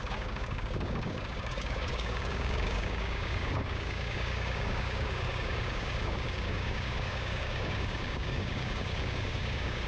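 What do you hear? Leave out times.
1972 David Brown 885's 2.7-litre three-cylinder diesel engine running steadily as the tractor works across the field with a two-furrow mounted plough.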